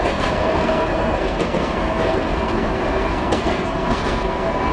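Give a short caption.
Hankai Tramway Mo 161 tram running, heard from inside the car: its nose-suspended traction motors and gears give a steady whine in several pitches over the rumble of the wheels, with scattered clicks from rail joints.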